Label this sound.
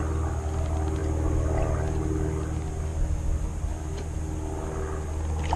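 hum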